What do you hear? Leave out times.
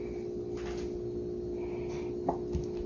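Knife blade cutting through soft fathead dough on parchment paper, a few faint taps as the blade meets the board beneath, over a steady background hum.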